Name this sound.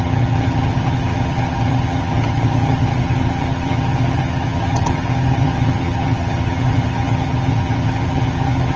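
hum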